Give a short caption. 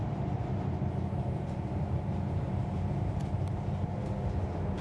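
Passenger train carriage interior while running: a steady low rumble and hum, with a few faint clicks here and there.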